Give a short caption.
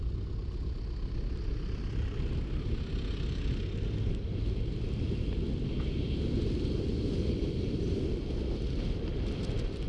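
Heavy wind buffeting on a hood-mounted action camera's microphone as a Toyota Tundra pickup drives along a dirt road, a steady low rumble with the truck's running underneath.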